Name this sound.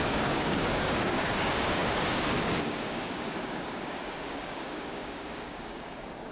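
rocket engine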